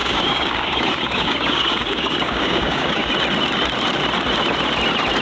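Plastic wheels of a battery-powered ride-on toy tractor and the toy tank it tows crunching and rolling over gravel, with a thin steady whine from the tractor's electric drive motor.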